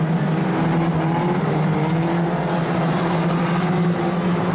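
Engines of several banger racing cars running together as the pack laps the oval, a steady drone of overlapping engine notes whose pitches shift slightly as the cars accelerate and lift.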